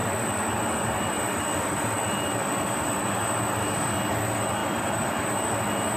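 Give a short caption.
Glass laminating line running: steady machinery noise from the conveyor rollers and nip-roll press, with a thin high-pitched whine over it.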